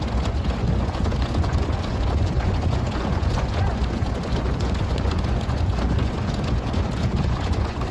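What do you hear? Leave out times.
Steady, rain-like hiss and patter of water spray falling on the sea and deck, with many small taps through it and a low rumble underneath.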